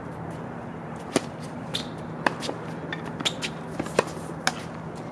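Tennis balls being hit and bouncing on an outdoor hard court: a run of about eight sharp knocks spread over three and a half seconds, starting about a second in, over a steady low hum.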